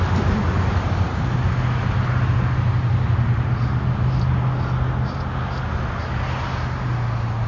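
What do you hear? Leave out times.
Steady low hum of an idling engine.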